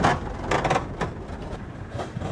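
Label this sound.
dump truck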